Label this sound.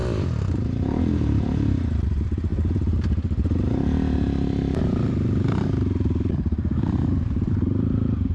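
motorcycle engine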